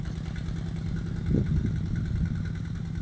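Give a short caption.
Kubota two-wheel walking tractor's single-cylinder diesel engine running steadily as it ploughs a dry field on cage wheels. It grows fainter as the tractor moves away.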